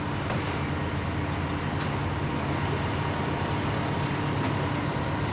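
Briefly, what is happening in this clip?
Heavy engine of a Kirow Slag Taurus slag pot carrier running steadily.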